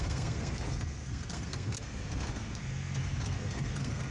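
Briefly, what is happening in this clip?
Toyota Prado heard from inside the cabin while driving on a rough gravel road: a steady low rumble of engine and tyres, with a few sharp clicks and knocks over it.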